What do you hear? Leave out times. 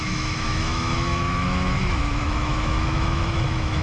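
KTM Duke 250's single-cylinder engine running under way. Its pitch climbs slowly under throttle and drops suddenly a few times, as at gear changes.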